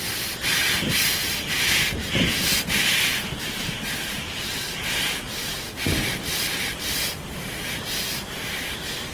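Fast, frightened breathing through hands held over the mouth: a quick, uneven run of noisy breaths. A few dull low thumps sound under it, the loudest about six seconds in.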